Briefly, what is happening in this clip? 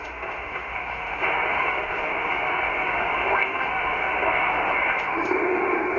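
Receiver audio from a Kenwood TS-430S HF transceiver.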